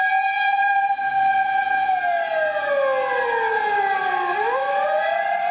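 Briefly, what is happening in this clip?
Japanese fire-engine sirens on an emergency run.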